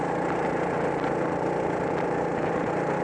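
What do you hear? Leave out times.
Go-kart engine heard from on board the kart, running hard at racing speed.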